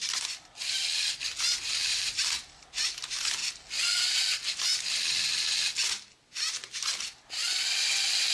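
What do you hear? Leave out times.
Lego Mindstorms robot's motors and gears whirring as it turns and flips a Rubik's cube.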